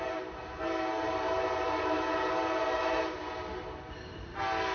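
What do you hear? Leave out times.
Brightline passenger train: a low rumble of the train rolling.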